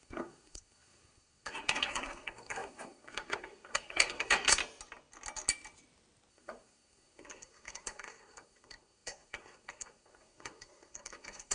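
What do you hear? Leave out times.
Hand ratchet clicking in several bursts with short pauses as the bolts on a steel truck-bed rack bracket are run in and tightened.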